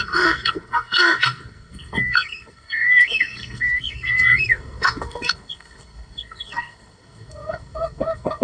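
Chickens clucking and calling: a quick series of calls at the start, wavering higher calls a few seconds in, and a run of short low clucks near the end. A steady mechanical drone comes in abruptly just before the end.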